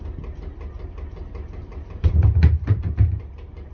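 A kick landing on a vinyl karate punching bag: one heavy thud a little over two seconds in, followed by three or four weaker thumps within the next second. Before it, a steady low mechanical running sound with rapid regular ticking.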